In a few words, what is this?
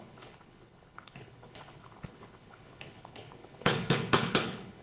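boiling pot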